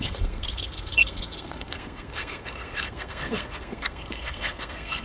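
Angler's short grunts while fighting a hooked bass, over scattered clicks and rustling from rod and reel handling.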